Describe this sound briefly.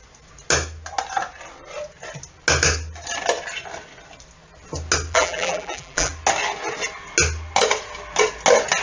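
Metal spoon scraping and knocking inside a large tin can of tomato paste while scooping the paste out into a pot.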